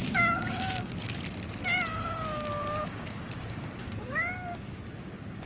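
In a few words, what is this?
cat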